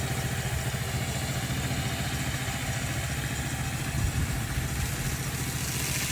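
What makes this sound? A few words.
water pump engine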